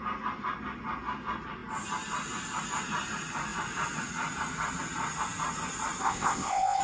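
Sound-fitted OO gauge model steam locomotive chuffing at a steady beat of about three to four chuffs a second, with steam hiss. A steady whistle sounds near the end.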